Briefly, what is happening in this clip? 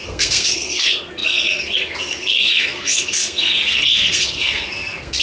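Several budgerigars chattering and chirping without pause, a busy high warble with short clicks scattered through it.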